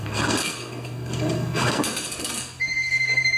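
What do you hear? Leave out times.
Starter rope being pulled several times on a Honda GCV190 mower engine, each pull a rasping swish, without the engine starting; the recoil starter's rewind spring is broken.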